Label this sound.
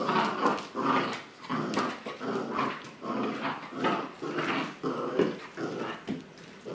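dog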